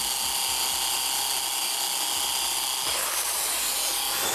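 Philips BRE245 corded epilator running steadily, a high motor whine with several fixed tones, as its rotating tweezer head is worked over forearm hair. The sound roughens briefly twice, a little over two and a half seconds in and again about four seconds in.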